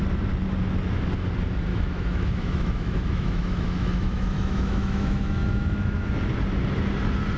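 Kawasaki Z900 inline-four engine running at steady revs while the motorcycle is ridden at speed. The even engine note is mixed with a rushing haze of wind noise.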